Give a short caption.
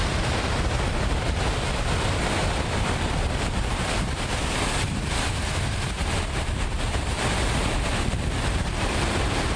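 Heavy storm surf crashing and washing over a rocky shore in a continuous loud rush, with wind buffeting the microphone as a low rumble.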